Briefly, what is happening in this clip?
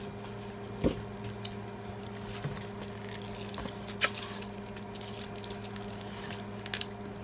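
Mealtime eating sounds: chewing, and scattered clicks of forks and spoons on plates and of dishes being handled, over a steady low hum.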